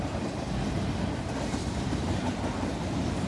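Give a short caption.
Double-stack intermodal freight train's container-loaded well cars rolling past: a steady rumble and clatter of steel wheels on the rails.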